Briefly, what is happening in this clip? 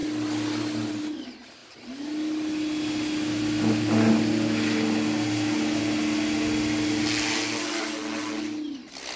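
Pressure washer running with a steady motor hum and the hiss of its spray.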